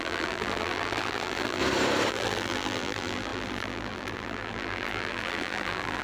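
Passing road traffic: a vehicle's noise swells and fades over a few seconds, and another begins to rise near the end. There is a single sharp click about three and a half seconds in.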